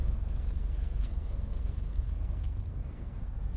Rue de l'Arnière, Orgerus, France - Wheat field still green, growing about 20 centimeters in April
The wind came from the west-south west.
The fields are still green and fresh.